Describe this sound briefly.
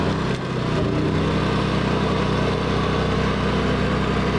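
BCS 749 walk-behind tractor's 13 hp Honda gas engine running under load as its 26-inch Berta flail mower chops through dry cornstalks and cowpea vines.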